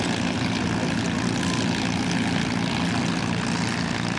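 Lockheed P-38 Lightning's twin Allison V-12 engines running steadily at taxi power, a loud even propeller-engine drone.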